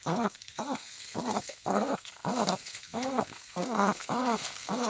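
A domestic duck giving a steady run of short, low quacks, about three a second.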